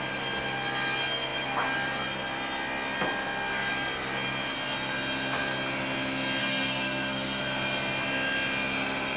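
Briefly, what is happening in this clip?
Sawmill saw and machinery running steadily and cutting wood, with a constant hum and many high ringing tones.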